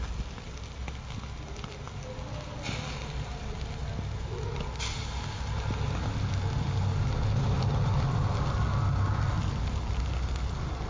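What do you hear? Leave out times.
Sardines sizzling in a wire grill basket over hot charcoal, with scattered small crackles.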